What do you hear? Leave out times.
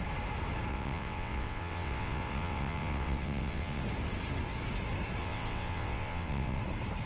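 Steady wind and road rumble of a road bike descending at speed, a loud, unbroken noise heavy in the low end.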